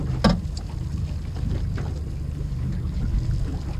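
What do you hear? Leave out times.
Sounds aboard a small aluminium fishing boat at sea: a steady low rumble with water against the hull, and many short knocks and clatters of gear being handled against the boat.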